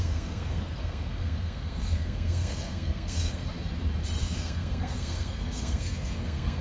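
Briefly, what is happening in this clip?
Freight train rolling past.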